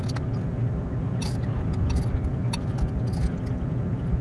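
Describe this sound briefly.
A small carving knife cutting into a wooden board along a drawn outline: faint, crisp snicks and scrapes of the blade, scattered irregularly, over a low steady hum.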